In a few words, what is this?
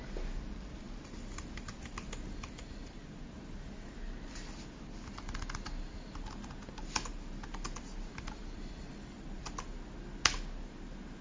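laptop keyboard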